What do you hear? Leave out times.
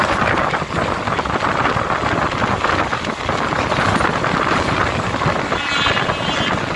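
Moving passenger train running along the track, its wheels and coaches clattering, heard from an open coach door with rushing wind noise that swells and fades.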